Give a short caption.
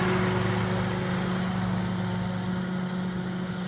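Scag Tiger Cat II zero-turn mower with bagging system, its engine running steadily with a rushing noise from the bagger.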